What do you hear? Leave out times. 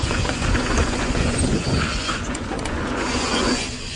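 Mountain bike rolling fast downhill on a gravelly dirt trail: steady wind rush on the rider's camera microphone and tyre noise, with scattered clicks and rattles from the bike and stones.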